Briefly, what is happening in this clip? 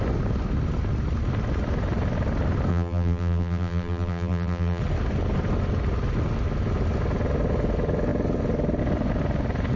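Single-seat turbine-powered experimental helicopter in flight, heard from inside its cockpit: a steady, dense rotor rumble with steady engine tones over it and a thin, high whine.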